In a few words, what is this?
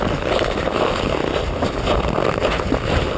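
footsteps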